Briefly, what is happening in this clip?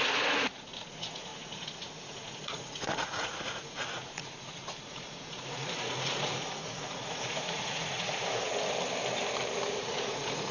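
Model train running along the track close to the microphone.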